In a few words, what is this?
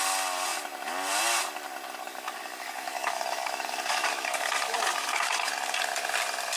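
chainsaw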